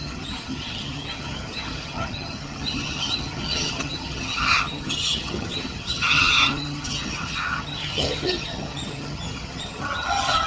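Rose-ringed parakeets calling with short, scattered squawks and chirps while feeding, the loudest a few seconds apart in the middle and a longer, lower call near the end.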